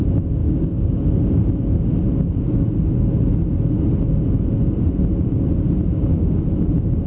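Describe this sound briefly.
Steady cabin noise of a Boeing 737-700 in flight, heard from a window seat over the wing: the low rumble of airflow and its CFM56 turbofan engines, with a faint steady hum on top.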